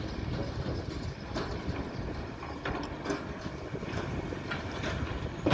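Long-reach Kobelco excavator's diesel engine running with scattered metallic clanks and knocks as it works the bucket, and a louder clank near the end. A dump truck's engine runs alongside.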